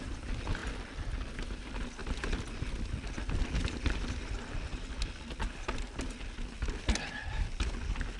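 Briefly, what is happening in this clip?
A 2019 Santa Cruz Bronson full-suspension mountain bike ridden fast over a rough dirt trail: wind rumble on the microphone and tyre noise, with frequent sharp clicks and rattles from the chain and frame over bumps.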